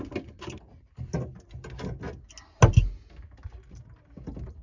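Small clicks and rattles of metal plumbing fittings and braided supply hoses being handled and unscrewed at under-sink shutoff valves, with one louder knock about two and a half seconds in.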